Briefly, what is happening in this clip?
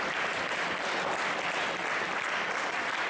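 Crowd of schoolchildren applauding.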